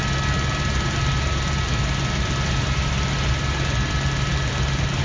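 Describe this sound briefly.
Tour helicopter's engine and rotors running steadily in cruise, heard from inside the cabin: a loud, even low rumble with a few faint steady whining tones above it.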